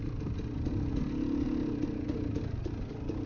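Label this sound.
dirt bike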